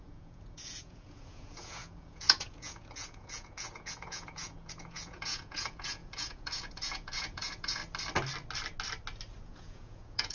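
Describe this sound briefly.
Husky quarter-inch ratchet with a 12-point socket clicking in rapid, even runs as the clutch pressure plate bolts are run down onto the flywheel.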